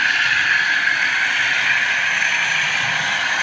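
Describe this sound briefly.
Model diesel locomotives on a model railway: first a model train running past on the track, with motor and wheel noise.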